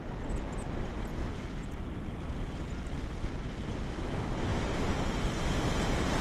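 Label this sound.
wind noise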